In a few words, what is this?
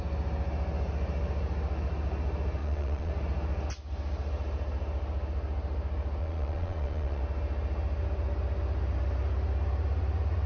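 diesel locomotive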